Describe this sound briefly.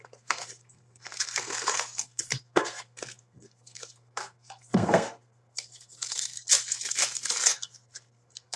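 A cardboard trading-card box being opened and its card packs torn open, in irregular bursts of crinkling and rustling of wrappers and cards with a few sharper tearing strokes, over a low steady hum.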